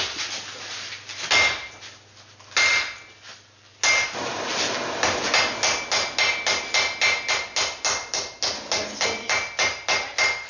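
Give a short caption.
Hammer blows on red-hot iron on an anvil during forge welding.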